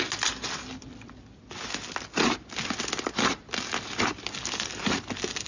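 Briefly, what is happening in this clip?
Hands squishing, pressing and stretching a soft clay slime, giving dense, irregular crackles and tearing sounds as the slime pulls apart.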